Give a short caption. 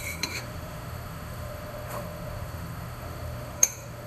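A metal spoon clinking against a ceramic soup bowl several times, with some ringing.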